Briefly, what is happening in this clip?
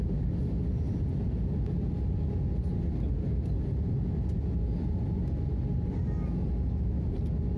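Steady airliner cabin noise inside an Airbus A320 with CFM engines: a deep, even rush of engine and airflow with a faint steady whine above it, heard on descent with the flaps extended.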